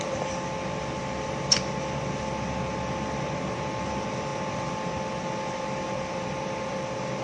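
Steady electrical hum over a faint even hiss, with one sharp click about one and a half seconds in.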